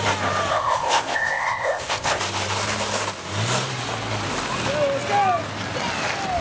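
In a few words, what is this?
SUV engine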